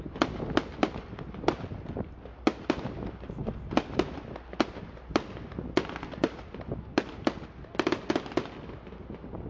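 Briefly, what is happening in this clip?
Fireworks display.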